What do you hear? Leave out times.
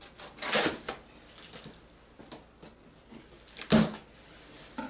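A knife cutting the packing tape on a cardboard shipping box, with the box handled.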